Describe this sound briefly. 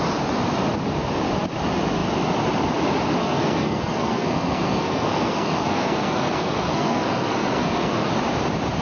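Ocean surf breaking and washing over rocks: a steady, loud rush of waves.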